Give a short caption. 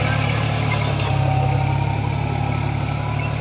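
New Holland 4710 tractor's 47 hp diesel engine running steadily under load as it pulls a mouldboard plough through the soil.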